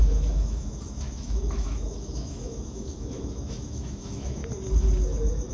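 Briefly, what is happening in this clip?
Crickets chirping steadily, a high pulsing trill.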